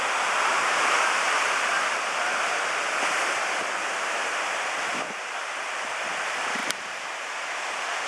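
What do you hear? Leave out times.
Ocean surf breaking and washing up a sandy beach, a steady rushing noise with wind buffeting the microphone.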